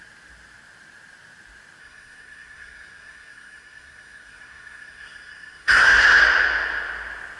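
A barbell loaded with 405 lb set back onto the bench's steel rack hooks: one sudden loud metallic clang about five and a half seconds in that rings out and fades over about a second and a half, then a smaller knock near the end. A faint steady high-pitched hum sits underneath.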